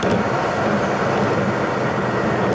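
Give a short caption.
Car engine and tyre noise heard from inside the cabin while driving at a steady cruise, with a low steady drone and occasional small rattles.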